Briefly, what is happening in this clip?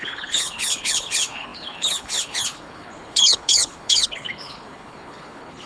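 Indian ringneck (rose-ringed) parakeets calling.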